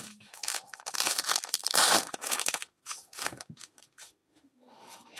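Baseball card pack wrapper being torn open and crinkled by hand: dense crackling for about three seconds, loudest around one and a half seconds in, then a few scattered crackles.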